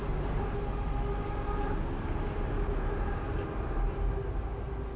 Spittelwiese/Landstraße, Linz - outside cafe ambience
at a cafe near the main road Landstrasse, people, trams, cars, outside cafe ambience
(Sony PCM D50, Primo EM172)